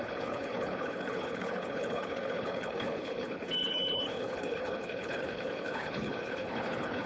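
Several bass-boat outboard motors idling together in a steady, dense mix. About three and a half seconds in, a single short high-pitched beep sounds over them.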